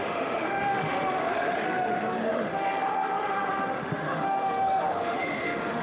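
Several voices calling and talking over one another from the pitch, heard through the broadcast's field microphones over a steady background of empty stands with no crowd noise.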